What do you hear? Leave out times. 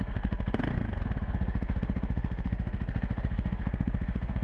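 Dirt bike engine up close, revving up and down repeatedly as it is ridden over a rough forest trail, with a few sharp knocks and rattles.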